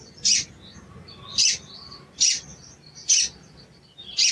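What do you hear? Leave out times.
Male olive-backed sunbird (sogon) calling.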